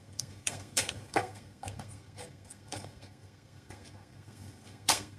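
Small plastic clicks and taps as a plastic lipstick container is handled, with one sharper, louder click a little past four and a half seconds in as its cap is pulled off. A faint low hum runs underneath.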